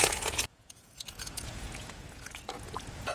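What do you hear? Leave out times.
Cloth rustling as it is handled over a steel pot lid.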